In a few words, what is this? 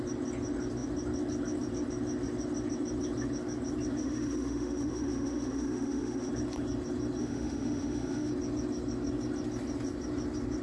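cricket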